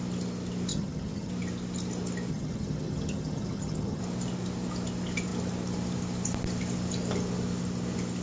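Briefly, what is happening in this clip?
Aquarium equipment running with a low steady hum, with faint dripping water and scattered small ticks.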